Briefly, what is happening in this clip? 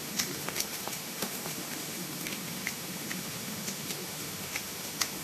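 A cat eating wet canned cat food off a plate: faint, irregular chewing and licking clicks over a low, steady room hum.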